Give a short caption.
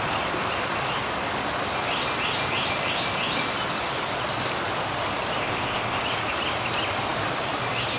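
Small songbirds calling: short trilled phrases repeated several times, with scattered thin high chips, over a steady outdoor hiss.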